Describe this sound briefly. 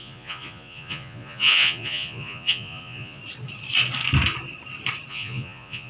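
Hands pressing, smoothing and lifting large glued paper sheets: paper rustling and light pats.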